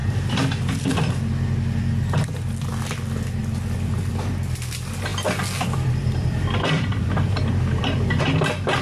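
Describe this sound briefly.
Backhoe's diesel engine running steadily while its bucket works through woody brush.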